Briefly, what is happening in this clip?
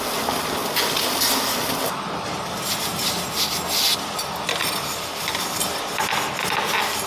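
Boiling hot-bluing bath sizzling and bubbling in a metal pan around the hung revolver frame, with lots of sharp crackles.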